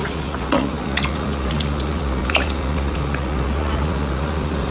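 Utensils stirring and scooping thick kimchi stew in a steel pot, with soft wet squelches and a couple of light taps of utensil against the pot, over a low steady hum.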